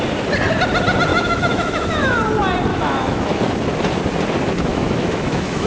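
Wind buffeting the microphone over the roar of breaking surf. About half a second in, a high-pitched shriek rises over it for roughly two and a half seconds and slides down in pitch at the end.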